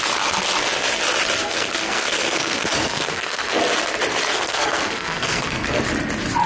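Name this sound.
crinkle toy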